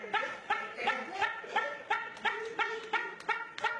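A man laughing in a steady run of short, high-pitched bursts, about three a second.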